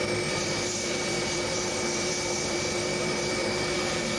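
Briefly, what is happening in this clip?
Steady fan-like whirring of a running machine.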